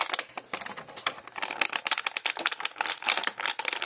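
Clear plastic blister packaging crinkling and crackling as fingers pry a figure out of its tray: a dense, irregular run of small clicks and crackles.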